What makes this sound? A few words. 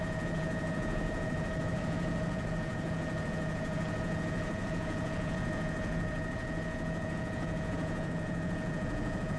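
helicopter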